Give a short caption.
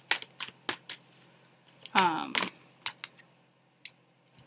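Tarot cards being handled.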